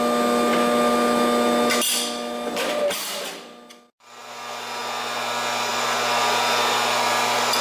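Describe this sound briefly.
Steady drone of running metal-shop machinery, like an electric motor.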